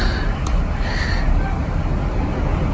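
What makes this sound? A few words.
rumble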